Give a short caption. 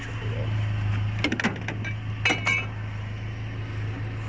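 Hard plastic power-tool case and loose metal pieces being handled, giving scattered knocks and clinks.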